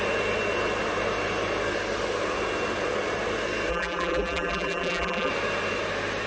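Handheld hair dryer blowing hair dry, a steady rush of air with a thin, even whine riding on it.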